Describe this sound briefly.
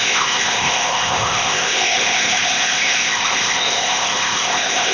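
Large vertical band saw in a sawmill running and ripping logs lengthwise into slabs, a loud, steady, hissing rasp of the blade through the wood.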